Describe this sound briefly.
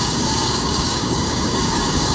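Ceiling fan running with badly worn bearings, making a steady grinding, rubbing noise. Two brief, louder high-pitched tones stand out.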